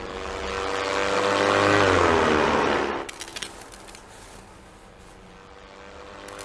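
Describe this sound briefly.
Propeller airplane flying over, its engine drone dropping in pitch as it passes.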